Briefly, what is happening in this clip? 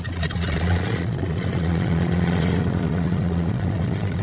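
V8 engine of a 1937 Dodge hot rod truck running at high revs, its pitch rising and falling repeatedly as the throttle is worked by hand at the Quadrajet carburetor.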